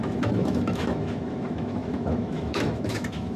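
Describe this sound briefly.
Side cutters snipping through a desktop power supply's wire bundle.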